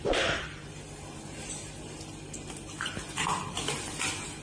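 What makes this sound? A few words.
spoon stirring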